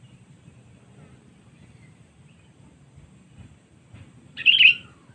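Sooty-headed bulbul giving one short, loud call near the end, over a few faint chirps.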